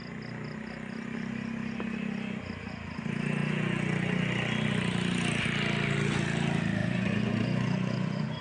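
A motor vehicle's engine passing by. It swells over several seconds to its loudest about five and a half to six and a half seconds in, then fades away near the end.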